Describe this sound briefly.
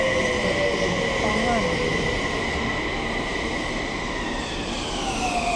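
Subway train pulling into the platform.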